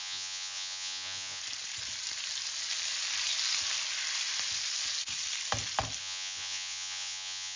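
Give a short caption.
Snow peas and onions sizzling in hot oil in a nonstick wok on a gas hob, stirred with a spatula.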